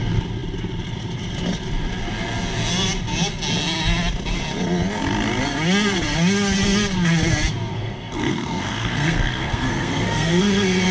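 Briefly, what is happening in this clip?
Motocross bike engine heard from on board, revving hard and easing off again and again as it is ridden around a dirt track, with wind rushing over the microphone.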